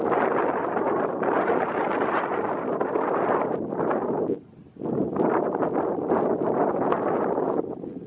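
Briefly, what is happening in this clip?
A flock of greater flamingos calling together.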